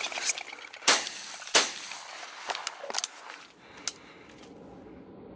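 Grey partridges flushing with a whirr of wings, then two shotgun shots about two-thirds of a second apart, followed by a few lighter clicks.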